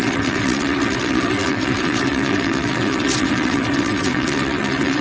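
Steady low hum and rushing noise around a pan of soup simmering on a gas stove, with a faint click about three seconds in as chopped green onion is dropped into the soup.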